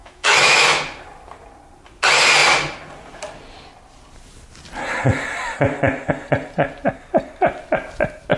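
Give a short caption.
Ryobi cordless brushless hammer drill struggling under load with the trigger held down: the motor spins up in three short spurts that each cut out.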